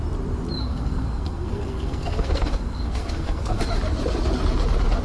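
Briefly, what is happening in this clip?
Feral pigeons cooing faintly, a low call repeated over and over.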